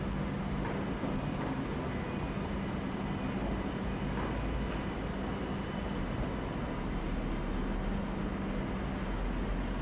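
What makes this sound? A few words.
train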